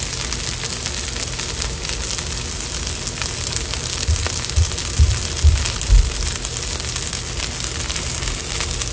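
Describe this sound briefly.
Dosa batter sizzling steadily on a hot tawa.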